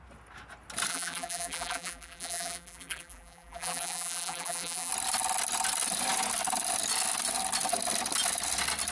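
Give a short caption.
Engine hoist chain rattling as the pulled engine is lowered: a few clicks.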